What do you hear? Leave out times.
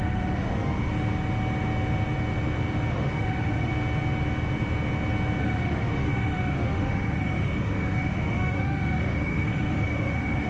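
Boeing 787-10's Rolls-Royce Trent 1000 engines and airflow heard from inside the cabin during the climb after takeoff: a loud, steady rush with several steady whining tones on top.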